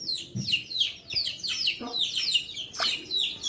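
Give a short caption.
Small birds chirping over and over.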